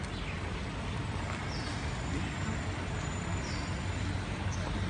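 A Toyota sedan rolling up slowly and stopping, its engine giving a steady low hum. A few short high chirps sound over it.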